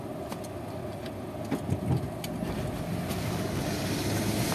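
Mahindra Thar 4x4's engine running, heard from inside the cabin, its hum growing steadily louder towards the end, with a few faint clicks.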